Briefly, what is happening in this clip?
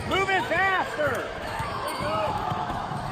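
Basketball dribbled on a hardwood court with short high sneaker squeaks, echoing in a large gym.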